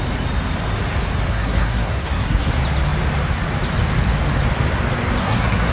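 Steady rushing of a creek running at high water, with a few faint bird chirps.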